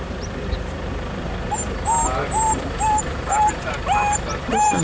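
An animal calling: a run of about seven short, pitched calls, each rising sharply to a held note, roughly two a second, starting about two seconds in and growing louder toward the end, over a steady low rumble.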